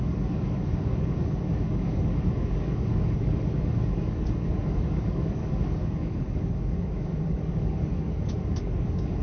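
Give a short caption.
A car driving at a steady speed, with continuous road and engine rumble, mostly low.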